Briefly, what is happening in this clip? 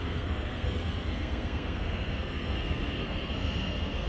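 Steady low rumble of street noise, with an even hiss above it.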